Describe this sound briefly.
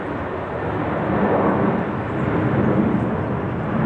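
Distant jet noise of a Boeing 787-9 airliner at cruising altitude.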